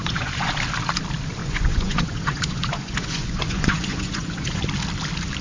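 Small, irregular splashes and squelches of hands and feet in shallow muddy paddy water as rice seedlings are pushed into the mud by hand.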